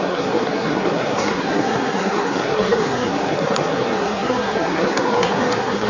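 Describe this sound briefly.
Boeing airliner cabin noise on the landing approach: a steady rush of engine and airflow with a steady hum beneath it.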